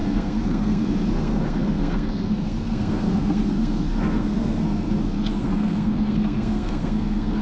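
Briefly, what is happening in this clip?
Loud, steady low rumble of wind buffeting a moving camera's microphone on a group bicycle ride, mixed with rolling road noise.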